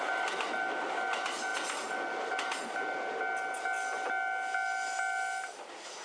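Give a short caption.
A Japanese level crossing's warning bell rings steadily over the rumble and wheel clatter of a Kintetsu 5200-series and 1253-series express running through and pulling away.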